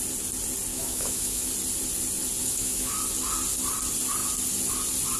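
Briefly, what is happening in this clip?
Beetroot sticks frying in hot oil in a pan: a steady sizzle.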